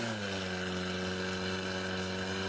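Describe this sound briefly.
Portable fire-pump engine running hard and pumping water out through the hoses to the spraying nozzles.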